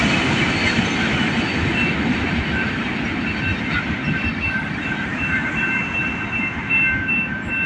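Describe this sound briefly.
Freight train's covered hopper cars rolling past and moving away, the wheel rumble fading steadily.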